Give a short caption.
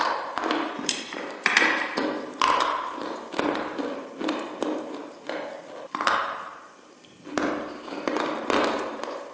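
Close-up crunching and chewing of crisp food taken from a spoon.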